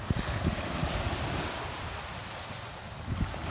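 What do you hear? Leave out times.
Small bay waves breaking and washing up the shore, swelling and fading, with wind buffeting the microphone in low rumbling gusts.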